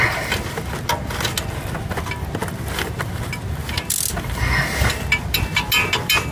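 Hand tools clicking and scraping against metal as a spark plug is worked by hand on a Ford 302 V8, in irregular clicks with a few sharper ones about half a second in, past the middle and near the end.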